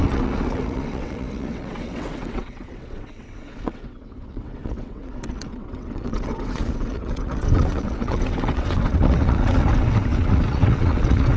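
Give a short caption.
Mountain bike riding down a dirt trail.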